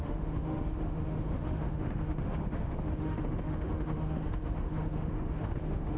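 Tow boat's engine running steadily at speed, a constant low hum, under heavy wind noise on the microphone and rushing water from the wake.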